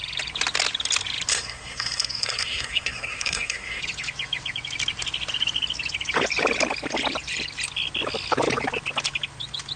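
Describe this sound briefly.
Birds singing in the background, with a few sharp knocks and some handling clatter as the tiller's handlebar is lifted and fitted.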